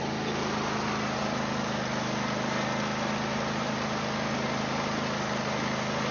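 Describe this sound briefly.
Husqvarna riding lawn mower's engine running steadily, heard close up from the seat.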